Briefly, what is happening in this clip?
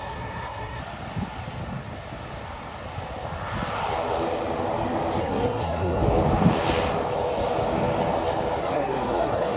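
Amakusa Airlines ATR 42 turboprop taxiing, its engines and propellers running with a steady drone.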